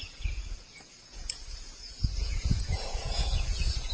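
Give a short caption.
Outdoor forest ambience with scattered short, high bird chirps.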